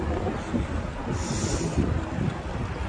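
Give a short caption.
Wind rumbling on a handlebar-mounted phone's microphone, with tyre noise from a bicycle rolling along a tarmac road.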